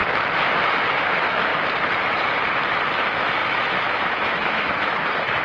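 Studio audience applauding: steady, even clapping that eases off slightly near the end.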